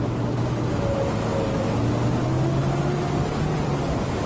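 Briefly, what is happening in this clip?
A lifted Jeep with a 4.0-litre straight-six engine fording a river: the engine pulls steadily under load over the rush and splash of water thrown up by the front tyre.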